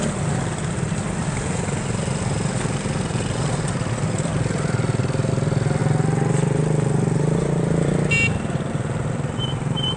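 A motor engine running with a low hum that shifts in pitch and drops away about eight seconds in. Two short high tones follow near the end.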